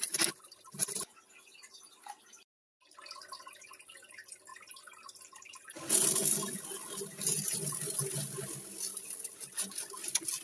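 Small aquarium gravel pouring from a bag into a glass fish tank: stones landing on a layer of gravel as many fine clicks running together, loudest from about five and a half seconds in, with a few short spills near the start.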